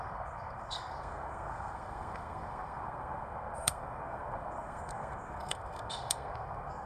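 Three sharp clicks from a small hanging camp lantern being handled and switched on, one about halfway and two close together near the end, over a steady background hiss with faint high bird chirps.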